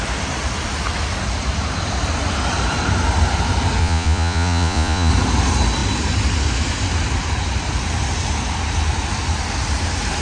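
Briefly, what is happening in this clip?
Road traffic going by.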